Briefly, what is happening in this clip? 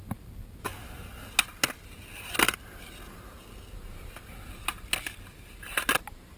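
Skateboard on concrete: wheels rolling, with sharp clacks of the board popping, hitting and landing.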